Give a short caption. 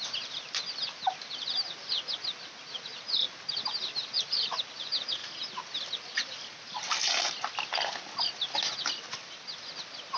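Green husks being torn and peeled off fresh ears of corn by hand.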